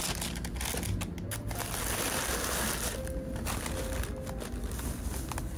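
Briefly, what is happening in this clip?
Tissue paper crinkling and rustling as it is folded back in a shoe box.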